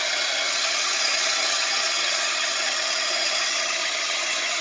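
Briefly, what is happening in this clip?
Steady whooshing of a small electric air blower running without a break, with a faint steady motor whine in the hiss.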